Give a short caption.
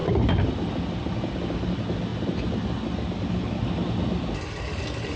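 Thick chana dal simmering and bubbling in a pot, with a steady hum underneath.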